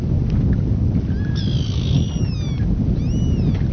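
Gulls calling, several drawn-out calls that fall in pitch at their ends, from about a second in until near the end, over steady wind noise on the microphone.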